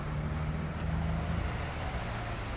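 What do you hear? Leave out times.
Road traffic noise with a steady low hum of heavy diesel engines running, its pitch shifting a few times.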